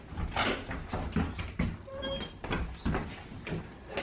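A wooden door being opened and handled: a series of knocks and clicks, the loudest about half a second in, with a short squeak about two seconds in.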